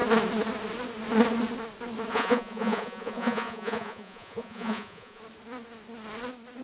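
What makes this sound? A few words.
buzzing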